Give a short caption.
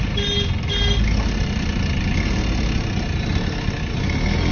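Road traffic running steadily.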